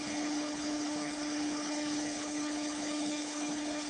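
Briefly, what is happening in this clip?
Raise3D FDM 3D printer running while printing PLA: a steady whir of its cooling fans and motors, with a constant humming tone.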